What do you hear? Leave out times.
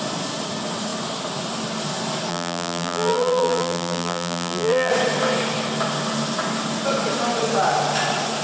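Weightlifter straining through barbell dead squat reps: short voiced grunts.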